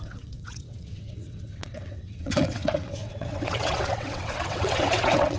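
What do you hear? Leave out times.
Shallow pond water splashing and trickling as a plastic bottle trap is lifted out and water runs off it.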